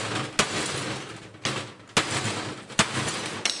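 A small sledgehammer strikes a steel wrench on a hydraulic cylinder's threaded end cap: about five sharp metal-on-metal blows, each ringing on briefly. The blows are meant to break loose the seized end of the forklift tilt cylinder.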